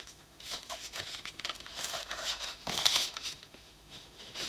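Crinkling and tearing of a baseball card pack wrapper being opened, in several short faint bursts, the loudest about three seconds in.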